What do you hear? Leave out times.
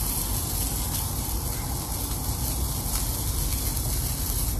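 A pork chop sizzling steadily in a frying pan over an open fire, with a low rumble underneath.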